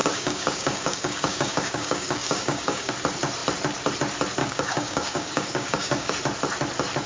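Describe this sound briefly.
Thick masala paste sizzling as it fries in oil in a nonstick pan.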